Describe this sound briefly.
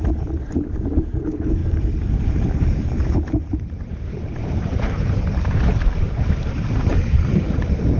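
Mountain bike riding a dirt forest trail: wind buffeting the camera microphone over the rumble of knobby tyres and small rattles from the bike.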